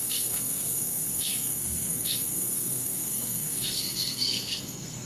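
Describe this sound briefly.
Rainforest ambience: birds giving repeated short arched chirps and a few quick trills, over a steady high-pitched insect drone.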